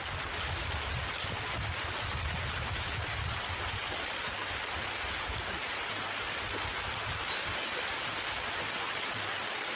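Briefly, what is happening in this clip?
Steady rushing noise like flowing water.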